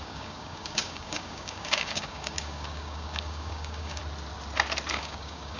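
Scattered light clicks and taps from two ferrets scrambling and grappling in a wire cage, over a faint steady low hum.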